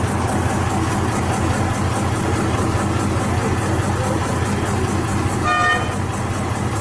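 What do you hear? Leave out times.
Motorboat engine running steadily under way, a loud low drone with a fast, even beat.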